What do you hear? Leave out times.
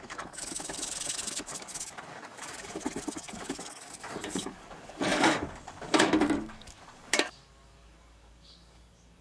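Toothbrush bristles scrubbing a wet drill press vise in soapy water, a rough scratchy rubbing in uneven strokes that is loudest shortly before it stops.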